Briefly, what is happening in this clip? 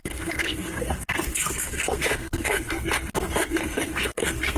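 Hand-eating sounds: fingers squishing and mixing rice with curry on a plate, and wet chewing, heard as a steady run of small clicks and smacks.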